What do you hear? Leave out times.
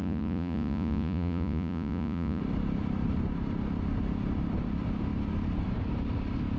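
Jawa Classic's single-cylinder engine and exhaust running steadily while the motorcycle is ridden on the road, heard from the rider's position.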